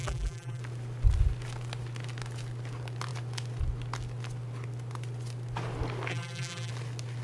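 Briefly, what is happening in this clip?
Crumbled reformed gym chalk crushed and sifted by hand: dry crunching and crackling of chalk chunks and powder in scattered bursts.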